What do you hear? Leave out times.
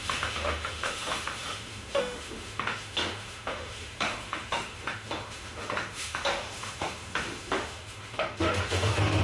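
A wooden spatula stirring beef in a stainless steel pot, with irregular scrapes and knocks against the pot over a light sizzle as the meat sautés on low heat for seaweed soup.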